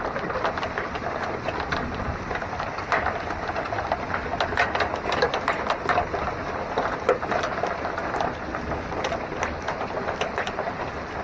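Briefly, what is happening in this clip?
Small hail falling with rain: a steady hiss of rain under many sharp, irregular clicks of hailstones striking hard surfaces.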